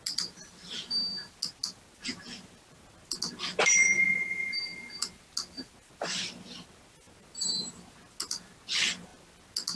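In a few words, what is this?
clicks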